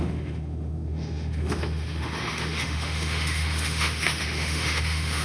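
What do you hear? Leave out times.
Kitchen sponge squeezed and worked by rubber-gloved hands in a basin of foamy bleach and Roma detergent water.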